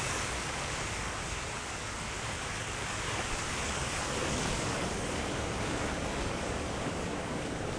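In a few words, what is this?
ambient noise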